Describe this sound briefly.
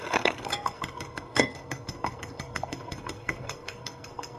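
Two eggs being beaten in a bowl: a utensil clicking against the bowl in a rapid, even rhythm, with a few louder knocks.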